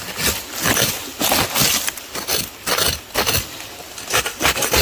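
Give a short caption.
Dry forest-floor litter crunching and snapping, with scraping and rustling in irregular short bursts and sharp cracks.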